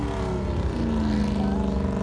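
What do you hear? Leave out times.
Pickup truck engine revving hard in a burnout, rear tyres spinning on a water-wetted pad.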